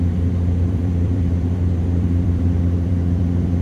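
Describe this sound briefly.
Cessna Caravan's single PT6A turboprop engine and propeller running steadily in cruise flight, heard inside the cabin: a loud, even low hum with a few steady tones above it.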